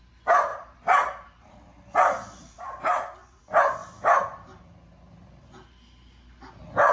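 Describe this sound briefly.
Small dog barking in repeated bouts, single barks and quick runs of two to four, with short pauses between: alarm barking at a wolf on the television screen.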